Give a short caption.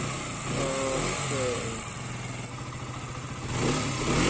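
KTM Duke 125's single-cylinder four-stroke engine running through its underbelly exhaust.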